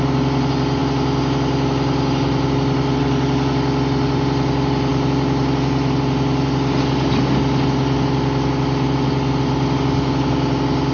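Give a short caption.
Diesel engine of a truck-mounted crane running steadily.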